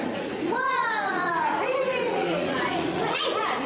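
Children's voices in a crowd, with high-pitched calls that glide down in pitch about a second in and a quick rising call near the end.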